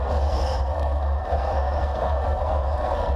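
Steady wind rushing over the microphone of a handlebar-mounted action camera on a moving road bike, a loud rumble with no breaks.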